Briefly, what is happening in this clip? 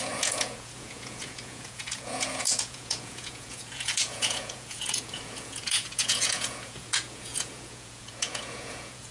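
Plastic parts of a Transformers Studio Series Leadfoot action figure clicking and rattling irregularly as it is twisted and folded by hand into its race-car mode, with the head and hood being worked into place.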